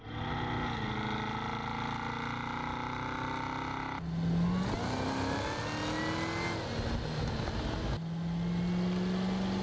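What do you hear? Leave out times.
Cadillac CT5-V Blackwing's supercharged 6.2-litre V8 accelerating and revving, its pitch climbing under throttle and holding steady between climbs, over several cut-together passes.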